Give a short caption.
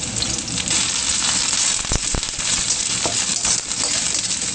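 Sliced shallots, garlic, kaffir lime leaves and lemongrass sizzling in hot oil in a stainless steel wok, stirred with a metal spatula that clicks and scrapes against the pan: the aromatics being sautéed until fragrant.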